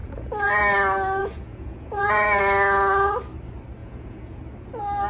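Kitten meowing: three long, drawn-out meows at a steady pitch, the second the longest and the third starting near the end.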